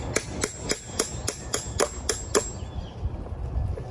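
Hammer tapping a screw through the bottom of a plastic cup to punch a hole: about ten light, evenly paced strikes, three or four a second, that stop a little past halfway.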